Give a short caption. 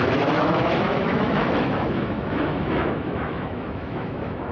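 Jet engine noise of an F-16 fighter in flight: a loud, steady rumble.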